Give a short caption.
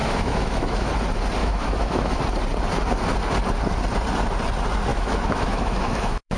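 Steady road and wind noise from a car driving along a highway, heard from inside the car, with a heavy low rumble and wind buffeting the microphone.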